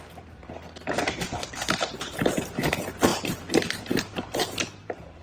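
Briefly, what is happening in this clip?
Clear plastic bag crinkling and rustling as it is cut open with scissors and handled, in many quick, irregular crackles.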